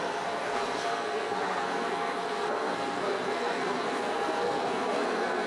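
Rubber-tyred Wenhu Line automated metro train pulling away from the station, heard from inside the car: a steady electric hum over the rolling noise as it gathers speed.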